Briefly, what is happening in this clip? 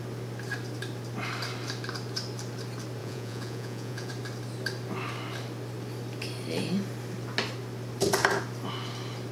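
Plastic measuring cups and a resin bottle being handled on a table while resin and hardener are measured out: scattered light clicks and taps.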